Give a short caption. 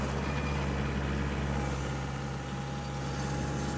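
Kioti compact tractor's diesel engine running steadily.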